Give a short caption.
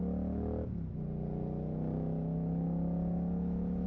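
A Yamaha R7's 689 cc parallel-twin engine running through an Akrapovic full-carbon exhaust with the dB killer removed, as the bike accelerates.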